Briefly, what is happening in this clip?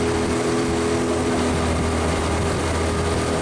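Outboard motor of a coach's launch running steadily at cruising speed, its pitch shifting slightly a few times as the throttle changes.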